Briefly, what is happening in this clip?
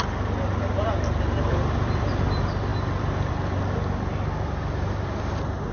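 Cabin noise of a moving car: engine and tyre rumble on the road.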